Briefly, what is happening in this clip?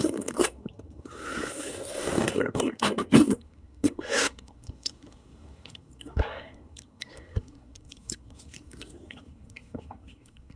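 Close-up eating sounds: baked oysters slurped off the half shell and chewed with wet smacking clicks throughout.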